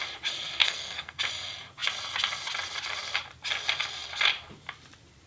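Plastic panel nut being turned on the threaded PVC mounting shank of a lab faucet: a dry plastic-on-plastic scraping and ratcheting in several strokes, stopping about four and a half seconds in.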